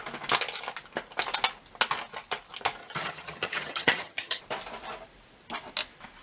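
Small plastic swap hands for an action figure clicking and clattering against each other as they are picked through, an irregular run of sharp clicks that thins out near the end.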